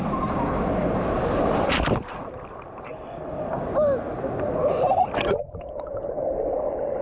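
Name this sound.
water slide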